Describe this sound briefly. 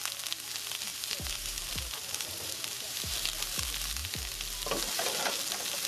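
Sliced onions sizzling in hot oil in a wok over a medium-high gas flame.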